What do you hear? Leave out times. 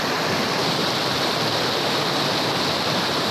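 Shallow, rocky river rushing and splashing over stones and through small rapids: a steady, even rush of running water.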